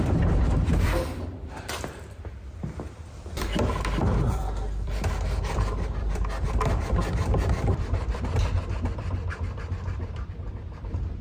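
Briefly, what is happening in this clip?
Hardwood tenon rubbing and scraping in its mortise as a tight mortise-and-tenon door joint is worked apart and pushed back together, with scattered sharp knocks and creaks.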